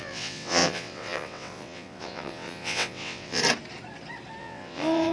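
Chickens clucking, with a short held call near the end as the loudest sound, and a few light clicks and knocks of plastic clothespins and a tin can handled on a plastic drum lid.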